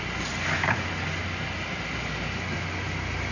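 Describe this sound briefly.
Steady low hum of an idling engine or machinery.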